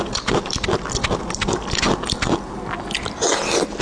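Close-miked wet, sticky biting and chewing of pork skin rolls, with irregular clicks and smacks.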